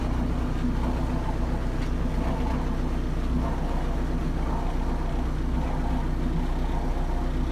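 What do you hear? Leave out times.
Scania diesel engine of a fishing cutter running steadily with an even, low drone.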